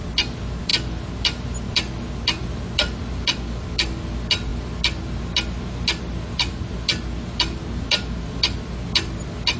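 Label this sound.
clock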